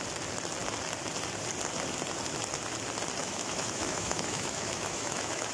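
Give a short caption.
Rough sea waves breaking and washing over a rocky shore in rain.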